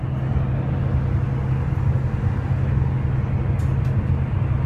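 Steady road noise inside a vehicle driving on a highway: a constant low drone from the engine and tyres, with a hiss of wind and road noise over it.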